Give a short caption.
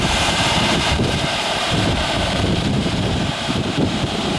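MAN TGS 32.400 8x4 concrete mixer truck's six-cylinder diesel engine running as the truck drives up, passes close and pulls away.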